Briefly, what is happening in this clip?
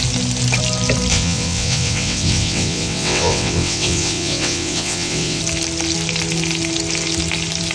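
Sausage pieces and sliced garlic sizzling in oil in a non-stick frying pan, with a steady hiss and many small pops.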